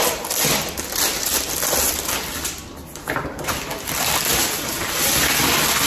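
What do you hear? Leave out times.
Paper and a clear plastic binder sleeve crinkling and rustling as a paper label is worked into a binder's spine.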